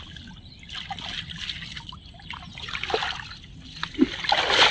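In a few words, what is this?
water splashing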